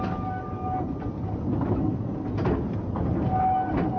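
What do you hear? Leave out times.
A narrow-gauge train's open carriages running along the track: a continuous rumble with clicks over the rail joints, and short high squeals from the wheels coming again and again.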